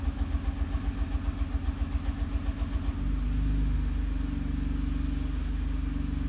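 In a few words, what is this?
car engine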